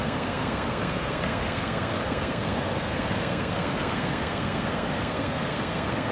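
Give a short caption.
High Falls of the Pigeon River, Minnesota's highest waterfall, pouring into its rock gorge. Its water makes a loud, steady, unbroken rush.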